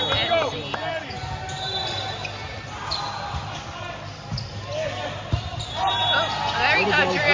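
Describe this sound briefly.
A volleyball rally in a large gym.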